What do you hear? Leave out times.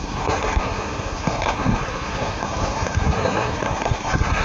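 Footsteps on the forest floor: an irregular run of crunches and knocks as feet push through dead leaves, twigs and ferns.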